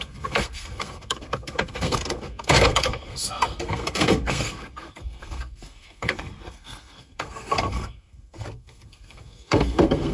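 Plastic dashboard trim of a VW T3 bus being handled and pressed by hand: scattered clicks, knocks and rubbing, with a sharp knock about nine seconds in.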